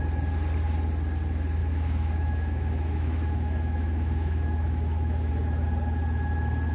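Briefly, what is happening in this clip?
Open tour boat's engine running steadily under way: a constant low drone with a thin steady whine over it.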